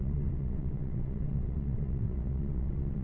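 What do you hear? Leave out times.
Truck's diesel engine and road noise heard from inside the cab while driving slowly: a steady low rumble.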